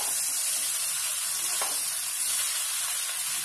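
A spatula stirring pulao in a metal pot, with a steady sizzling hiss of frying and a few scraping strokes against the pot.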